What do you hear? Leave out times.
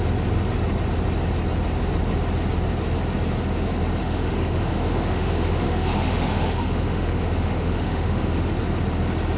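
A Mitsubishi Fuso bus's diesel engine, heard from inside the passenger cabin, idles steadily while the bus waits.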